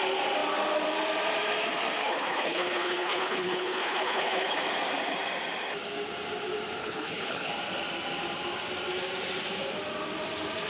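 Hanshin Railway electric train moving along a station platform: wheel rumble on the rails with the whine of its electric traction motors. The whine falls in pitch in the first half; after an abrupt change about halfway, it rises again as a train picks up speed.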